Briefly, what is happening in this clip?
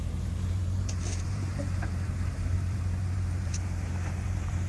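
Land Rover Discovery engine running steadily at low revs as the 4x4 crawls a rutted dirt trail.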